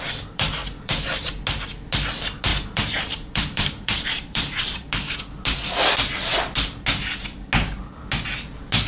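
Chalk writing on a blackboard: a quick, irregular run of sharp taps and short scratchy strokes as symbols are chalked out.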